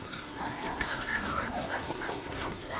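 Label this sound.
puppy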